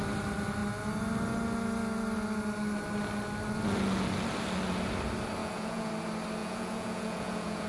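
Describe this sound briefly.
XK X380 quadcopter's brushless motors and propellers whining steadily, recorded on board.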